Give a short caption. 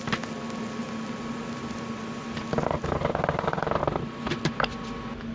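Workshop machinery running with a steady hum.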